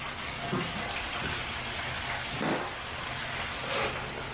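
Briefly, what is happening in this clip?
Hot oil sizzling steadily in an electric deep fryer as the wire basket of battered ling cod is lifted and lowered, about two minutes into a three-minute fry. Three sharp metal knocks of the basket come through.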